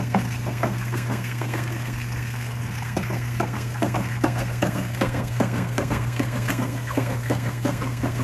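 Water gushing out of a rain gutter downspout's bottom elbow and splashing onto the grass in irregular spatters, the downspout being flushed clear with a garden hose fed into the gutter.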